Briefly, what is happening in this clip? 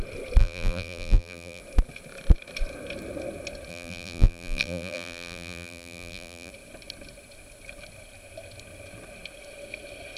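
Underwater ambience heard through a camera's waterproof housing: a steady muffled water noise with a faint constant hum.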